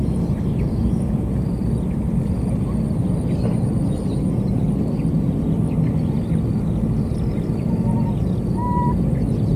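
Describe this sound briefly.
Outdoor ambience.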